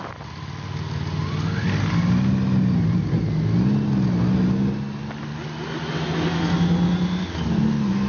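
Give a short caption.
1988 BMW K75's inline three-cylinder engine running at low speed, its note rising and falling with throttle and gear changes, over wind noise.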